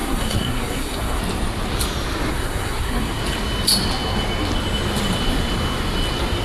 THSR Hsinchu Station, Zhubei City - Walking at the station
Walking at the station